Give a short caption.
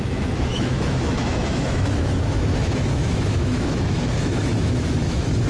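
Double-stack intermodal freight cars rolling past close by.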